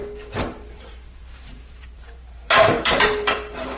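Sheet-metal tractor cowl knocking and scraping against the dash panel as it is set in place, with a quick cluster of metal clunks and rattles near the end.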